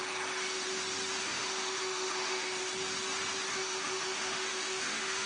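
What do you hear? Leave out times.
Three-motor industrial wet/dry vacuum cleaner running steadily: an even rush of air with a constant hum and a fainter high whine.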